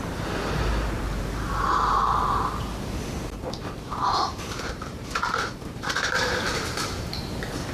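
A man sipping from a small paper cup, with breaths through the nose and mouth and small lip and tongue smacks.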